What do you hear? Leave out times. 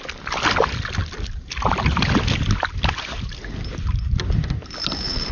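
Water splashing as a hooked perch thrashes at the surface beside a kayak and is scooped into a landing net, with irregular knocks and rustles of handling against the kayak.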